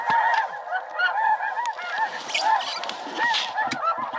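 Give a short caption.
A dense chorus of snow goose calls: many short, high honks overlapping without a break, at an even level.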